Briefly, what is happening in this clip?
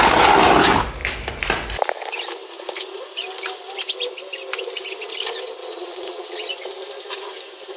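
Handling noise while a home-made wooden speaker box is wired up.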